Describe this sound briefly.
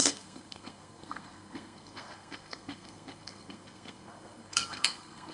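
Someone eating soup: quiet chewing, with a metal spoon now and then clinking and scraping against a ceramic bowl.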